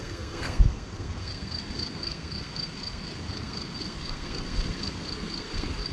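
An insect chirping in a steady, even rhythm of short high-pitched pulses, about four a second, taking over from a thin continuous high buzz about a second in. One short thump about half a second in.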